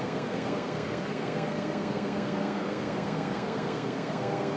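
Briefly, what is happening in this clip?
Railcar mover's engine running as it travels along the rails through the unloading building, growing steadily louder as it approaches, over the constant drone of the unloading machinery.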